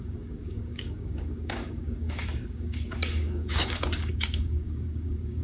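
Light clicks and scuffs of a small dog's claws on a hardwood floor, busiest about three and a half seconds in, over a low steady room hum.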